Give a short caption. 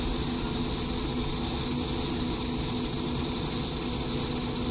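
Doosan hydraulic excavator's diesel engine running steadily, with a constant high whine over a low rumble.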